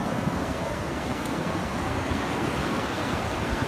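Ocean surf washing steadily on the shore, with wind rumbling on the microphone.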